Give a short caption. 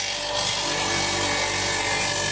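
Bench grinder running with a wire brush wheel scrubbing the metal pan of an old kitchen scale to strip rust and corrosion: a steady motor hum under a dense rasping hiss.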